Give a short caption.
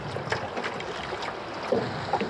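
Small dinghy being pushed off and boarded in shallow water: water sloshing and splashing around the hull, with scattered knocks of feet and oars against the boat, under wind on the microphone.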